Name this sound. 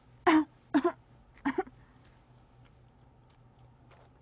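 laughter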